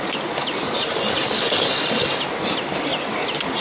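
Insects chirping in the forest, a steady high-pitched drone with a few faint ticks through it.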